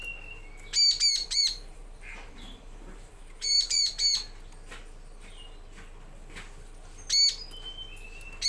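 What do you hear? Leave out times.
Bar-winged prinia (ciblek) calling.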